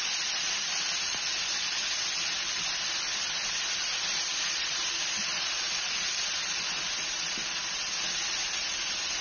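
Ground chili, shallot and garlic paste sizzling steadily in hot oil in a non-stick frying pan as it is stirred, sautéing until cooked.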